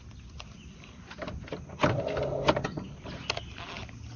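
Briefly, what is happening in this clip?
Baitcasting rod and reel being worked by hand.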